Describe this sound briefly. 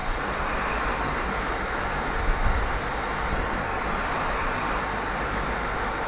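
A steady high-pitched trill with a fast, even pulsing, with a few soft low thumps underneath.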